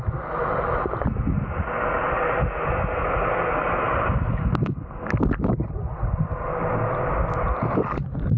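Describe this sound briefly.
Muffled rushing and knocking of water against an action camera's waterproof housing held underwater.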